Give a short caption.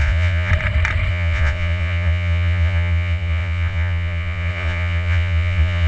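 Airflow buffeting the microphone of a camera mounted on a hang glider in flight, a loud steady low rumble of wind noise, with a faint whistle that slowly wavers in pitch.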